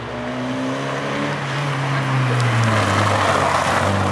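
Hatchback race car's engine revving hard, climbing in pitch, then dropping as the driver lifts off about two seconds in, with tyres scrubbing as the car turns in the second half.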